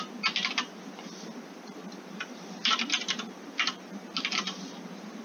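Computer keyboard typing, faint, in about four short runs of keystrokes with pauses between.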